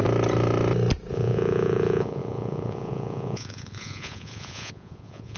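Bailey mixer-pugmill's electric motor running with a steady hum, with one sharp click about a second in. For the last few seconds, quieter scraping and handling of clay.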